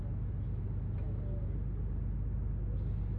Dänemark - Ferry to Oslo, sun deck conversation
On the ferry from Kiel to Oslo. On the sundeck in the early evening. The constant deep drone sound of the ship motor and a conversation of a group of german men on a a table nearby.
international sound scapes - topographic field recordings and social ambiences
13 July 2012, 18:00